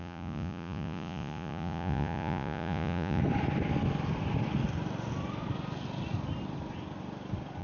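A motor vehicle's engine running past, growing louder about three seconds in and then fading.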